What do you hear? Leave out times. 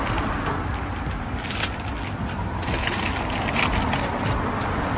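Clear plastic cookie wrapping crinkling and crackling irregularly as it is handled and opened.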